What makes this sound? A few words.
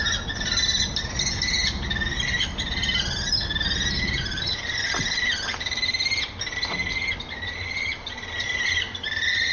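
kestrel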